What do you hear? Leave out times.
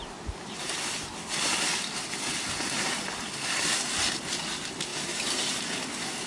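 Dry grass and dried animal dung rustling and scraping as they are scooped up by hand, in short irregular strokes.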